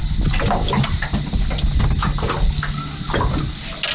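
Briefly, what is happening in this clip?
Scattered knocks and clicks on an aluminium dinghy as gear and catch are handled on its deck, over a low steady rumble.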